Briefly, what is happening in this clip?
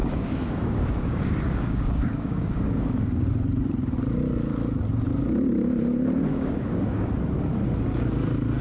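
Motocross dirt bike engine heard from the rider's onboard camera, the revs rising and falling repeatedly with short drops off the throttle, over steady wind and rushing noise on the microphone.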